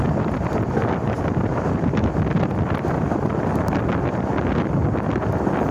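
Wind buffeting the microphone over the steady low rumble of a moving train.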